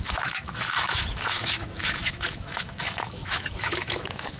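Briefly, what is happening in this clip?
Heavy knife chopping raw rabbit meat and bone on a wooden tree-stump block.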